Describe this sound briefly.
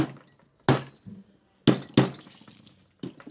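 A mallet tapping on the crankcase of an Asya 200 cc motorcycle engine: about twenty sharp knocks, mostly in quick pairs and short runs with brief pauses between. The crankcase half is being driven home over the crankshaft and gearbox shafts after it refused to go on.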